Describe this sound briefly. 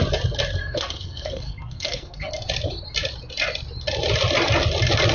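Domestic sewing machine stitching piping onto the edge of a blouse panel, running in several short runs with brief pauses and clicks in between.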